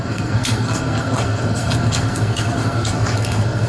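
Chewing and mouth-smacking on fried chicken, with irregular wet clicks, over a steady low hum.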